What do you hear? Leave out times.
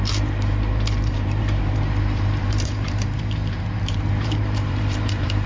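A metal spatula scraping and prying shards of cracked back glass off an iPhone 13 Pro, making many small irregular clicks and crackles of glass, over a steady low hum.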